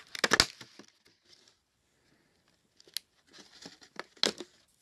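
Clear plastic blister pack holding laptop RAM modules crackling and snapping as it is pried open by hand, in two spells of crinkling with a pause of about two seconds between them.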